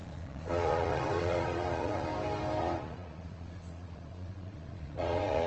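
CN freight locomotive air horn sounding two long chorded blasts, one about half a second in and another about four and a half seconds in, over the steady low rumble of the train rolling by. The long-long pattern, followed by a short blast, is the standard grade-crossing warning.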